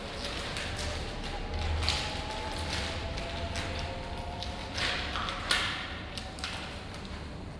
Buntentor, Bremen, Deutschland - bremen, schwankhalle, foyer
Inside the Theatre foyer. The sound of plastic colour folio being rolled, finally a door.
soundmap d - social ambiences and topographic field recordings